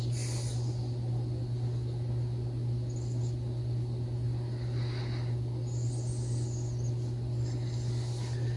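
A steady low hum, with a few faint soft handling sounds from fingers working a rubber O-ring onto the metal spinner head of a spincast reel.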